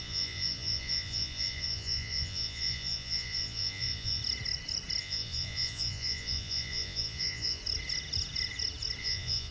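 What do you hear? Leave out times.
Night chorus of crickets and other insects.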